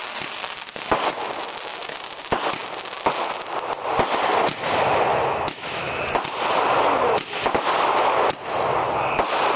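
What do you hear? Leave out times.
Consumer fireworks.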